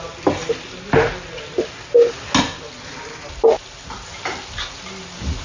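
Wooden spatula knocking and scraping against a metal pot and a non-stick frying pan as thick tomato-onion puree is scraped out and stirred: a string of sharp, irregular knocks with a short ring, the loudest about three and a half seconds in, then softer stirring.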